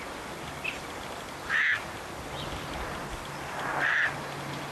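A duck quacking twice, about two seconds apart.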